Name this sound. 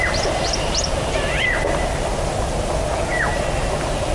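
bird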